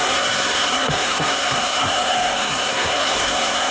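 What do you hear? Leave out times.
Small cordless electric screwdriver running in reverse, backing a screw out of a plastic Nerf blaster shell.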